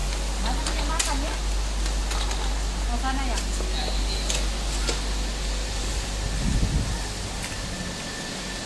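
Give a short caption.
Shop ambience.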